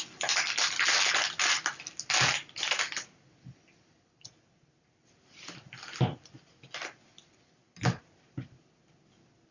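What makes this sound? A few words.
card pack wrapper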